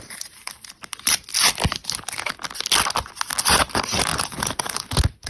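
Wrapper of a Panini Adrenalyn XL trading-card packet being torn open and crinkled by hand: a run of irregular rips and crackles that stops just before the end.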